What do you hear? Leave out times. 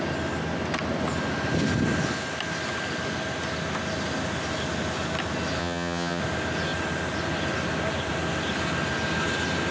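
Steady hum with two held tones from the standing Amtrak California Zephyr, idling at the station platform.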